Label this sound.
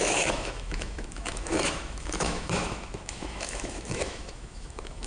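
box cutter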